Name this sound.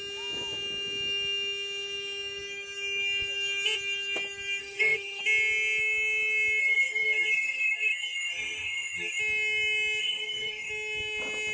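horn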